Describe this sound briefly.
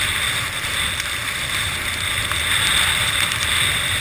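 Windsurf board planing over choppy water, heard from a boom-mounted camera: steady rush of water and spray with wind on the microphone, and scattered sharp knocks.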